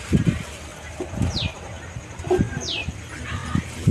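A bird gives two short whistled calls that fall in pitch, about a second and a half apart, over scattered low muffled bumps.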